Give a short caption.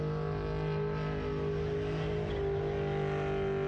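Car engine held at steady high revs through a long burnout, with the rear tyres spinning against the pavement.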